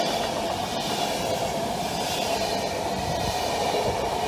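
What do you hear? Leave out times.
MÁV-START passenger coaches rolling past close by: a steady rumble of steel wheels on rail, with a constant hum and scattered clicks as the wheels cross the rail joints.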